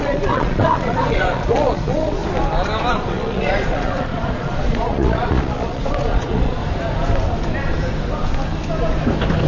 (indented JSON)
{
  "title": "Japan, Tokyo, Suginami City, Kōenjiminami, 三井住友銀行高円寺ビル - Koenji at night",
  "date": "2012-04-22 14:28:00",
  "description": "This recording was taken while strolling around Koenji in the evening.",
  "latitude": "35.70",
  "longitude": "139.65",
  "altitude": "53",
  "timezone": "Asia/Tokyo"
}